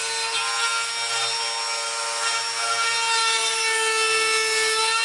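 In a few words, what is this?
rotary tool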